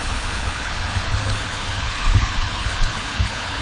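Low background noise on a desk microphone: a faint low rumble and hiss, with a few soft low thumps about two and three seconds in.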